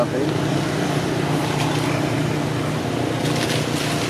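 Indistinct people's voices over a steady low hum, with a short voice-like sound at the very start.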